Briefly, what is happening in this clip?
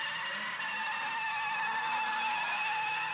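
BMW E36 328 drifting: its tyres squeal through two long slides.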